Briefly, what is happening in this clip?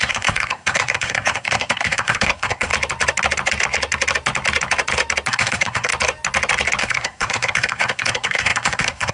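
Typing on keys.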